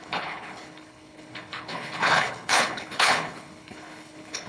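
Steel barge capping flashing being slid and pressed onto the edge of a Klip Lok metal roof sheet: a series of short sheet-metal scrapes and knocks, the loudest about three seconds in.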